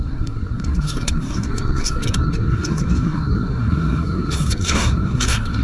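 Metal fork and spoon scraping and clinking against a ceramic plate while twirling spaghetti, in scattered short strokes with a louder cluster near the end. A steady low hum runs underneath.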